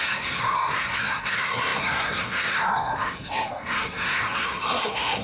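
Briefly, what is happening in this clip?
Several high-pitched voices shouting and calling over one another, excited and unbroken, like children at play.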